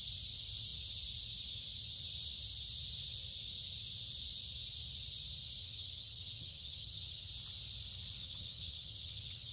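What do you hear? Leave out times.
A chorus of cicadas singing.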